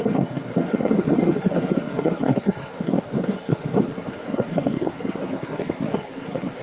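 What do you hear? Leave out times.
Aluminium catamaran water taxi under way, its engines running with a steady hum and faint constant whine.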